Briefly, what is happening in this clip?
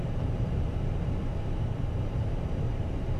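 Steady noise inside an Airbus A320 cockpit on the ground with the engines at idle: a constant low rumble with a few steady hums above it, unchanging throughout.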